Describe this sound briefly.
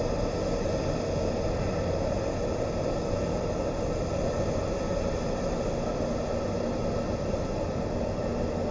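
A steady hum and hiss with a few faint, unchanging tones and no distinct events.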